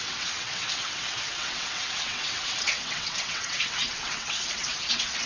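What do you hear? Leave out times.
Heavy rain falling steadily, with drops splashing close by into a basin of standing water.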